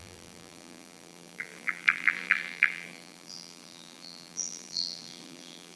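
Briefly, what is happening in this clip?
Bird calling.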